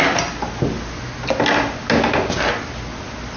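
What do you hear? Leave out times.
Small metal toy axles with plastic gears clinking and clattering against each other, a bucket and the workbench as they are handled.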